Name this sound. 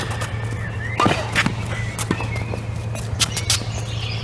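tennis racket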